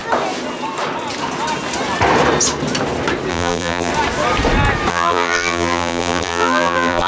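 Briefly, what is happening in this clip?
Indistinct voices of spectators and young players around a youth football field, several talking and calling out over one another.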